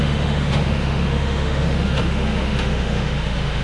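Diesel engine of a loaded medium truck running steadily at low speed as the truck creeps down a steep dirt slope, with a few faint clicks.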